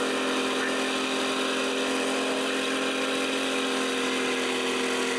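Car engine held at steady high revs during a burnout, its rear tyres spinning on a wetted track, with a constant hiss over the engine note.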